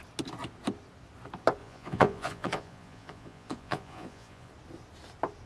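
Irregular sharp clicks and knocks from a pry bar working under the plastic door sill trim of a Toyota Tundra as the trim's retaining clips are levered loose.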